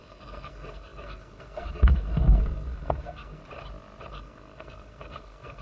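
Electric motor and propeller of an Eagle II RC trainer plane whining steadily in flight at a distance. A louder low rumble comes about one and a half seconds in, and the sound cuts off suddenly near the end.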